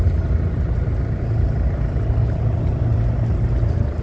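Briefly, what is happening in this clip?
Steady, uneven low rumble of wind buffeting the microphone, with a faint steady hum underneath.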